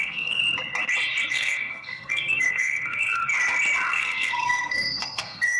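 White-rumped shama singing: a fast, varied run of clear whistles, slurs and short trills. Near the end a long, level whistle takes over.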